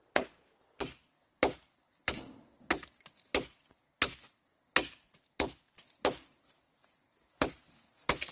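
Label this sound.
wood chopping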